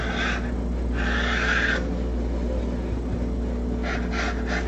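Kitchen knife cutting rolled pastry dough into squares on wax paper: a few short, soft scraping strokes, the loudest about a second in, and a quick run of small strokes near the end, over a steady low hum.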